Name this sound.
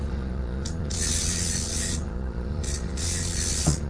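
fishing reel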